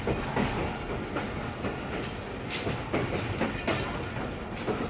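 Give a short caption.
Pakistan Railways passenger coach running along the track, heard close from its open side: a steady rumble of wheels on rail with frequent clacks and knocks over rail joints and points.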